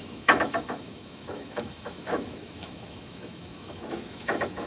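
A steady, high-pitched insect trill, with a few brief sharp clicks and rustles over it, the loudest about half a second in.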